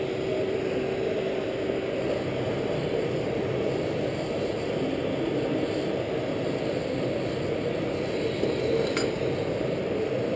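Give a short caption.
A few sharp hammer blows on the anvil.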